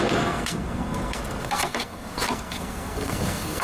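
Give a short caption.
Kitchen work sounds.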